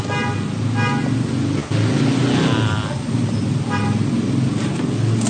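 Steady low engine rumble of a nearby motor vehicle, with several short high toots near the start, about a second in, and about four seconds in, and a longer wavering one near the middle.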